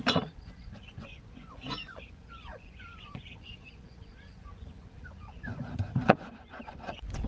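A cleaver chopping fish into chunks on a round wooden chopping board: a few sharp chops, the loudest near the end. Short bird chirps are heard in the background.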